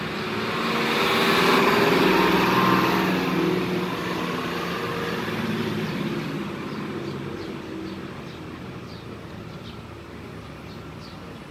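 A motor vehicle passing: engine and road noise swell to a peak about two seconds in, then slowly fade away.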